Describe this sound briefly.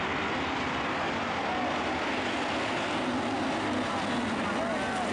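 A field of IMCA Hobby Stock race cars running together on a dirt oval, their engines blending into one steady drone with faint rises and falls in pitch.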